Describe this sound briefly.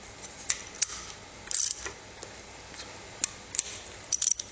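Half-inch hand ratchet clicking in short, irregular runs with sharp metallic clinks as the head-puller studs are wound down onto the head bolts, jacking the aluminium cylinder head of a Jaguar V12 off its block.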